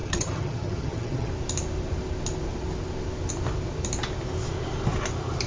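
Irregular sharp clicks of a computer mouse, selecting tools and drawing lines in whiteboard software, over a steady low hum.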